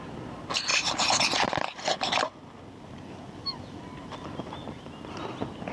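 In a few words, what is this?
fishing reel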